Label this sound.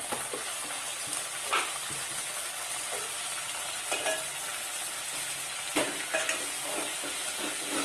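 frying food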